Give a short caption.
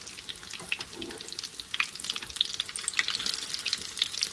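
Breaded potato triangles shallow-frying in hot ghee with a steady crackling sizzle. A metal slotted spatula and spoon scrape and knock against the pan as the pieces are turned over.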